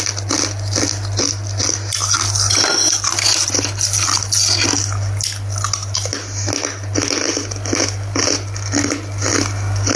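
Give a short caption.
Hard ice being bitten and chewed, a dense run of irregular crunches over a steady low hum.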